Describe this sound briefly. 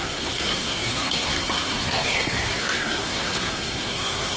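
Food sizzling on a hot iron serving plate: a steady hiss with scattered small pops and crackles.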